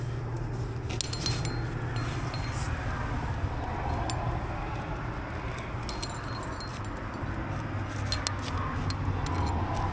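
Trad climbing rack jangling as the climber moves in the crack: aluminium carabiners and cams clinking together and against the rock, a series of sharp metallic clinks, some with a short ring.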